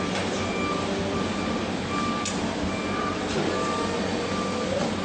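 A vehicle reversing alarm beeps repeatedly at an even pace, all at one pitch, over a steady low hum. A couple of sharp clicks come in about halfway through.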